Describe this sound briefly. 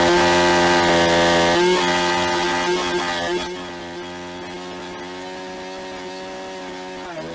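Holzfforma 395XP two-stroke chainsaw running at full throttle while cutting through a large log.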